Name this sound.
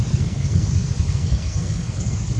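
vehicle engine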